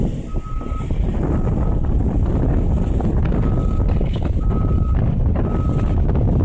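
A vehicle's reversing alarm beeping at one high pitch, about once a second, some beeps fainter than others, over a steady loud low rumble of wind on the microphone.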